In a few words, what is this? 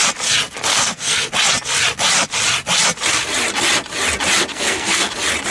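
hand saw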